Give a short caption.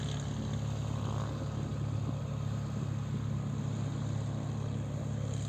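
Cessna 400 Corvallis TT's turbocharged six-cylinder engine and propeller running steadily at low taxi power, a deep, even drone.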